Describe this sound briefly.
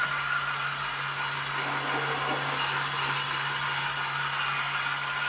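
Stand mixer with a meat grinder attachment running steadily with a hum and a high whine while chicken and vegetables are fed through and pushed down into the hopper.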